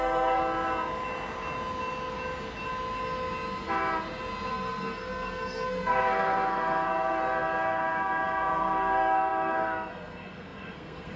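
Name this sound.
train whistle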